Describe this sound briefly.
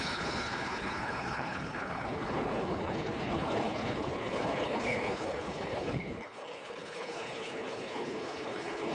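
Kintetsu electric trains moving through a station at close range: wheels running on the rails.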